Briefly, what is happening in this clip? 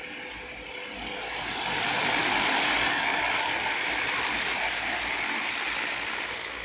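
Homemade chicken-coop fan built on a bicycle wheel, spinning up and running.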